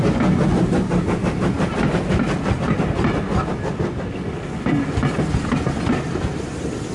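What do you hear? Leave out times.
Railway passenger coaches rolling past at close range, their wheels clicking and clattering over the rail joints. The sound fades as the last coach goes by.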